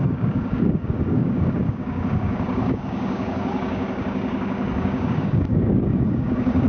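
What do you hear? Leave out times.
Stadler RegioShuttle RS1 diesel railcar pulling into a station and stopping: its engine and wheels grow louder as it approaches, with a whine falling in pitch as it slows.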